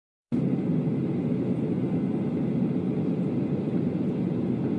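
Jet airliner cabin noise in flight: the steady, low rush of the turbofan engines and airflow heard from inside the cabin, beginning abruptly about half a second in.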